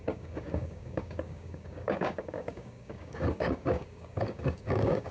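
Cardboard slider of a homemade vending machine made from an ice-cream box, pulled and pushed by hand in its slot: scraping and rubbing cardboard with a number of clicks and knocks.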